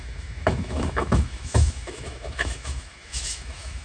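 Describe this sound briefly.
Plastic steering-column trim cover on a Chevy Trailblazer being pulled loose by hand, giving quiet, irregular clicks and knocks.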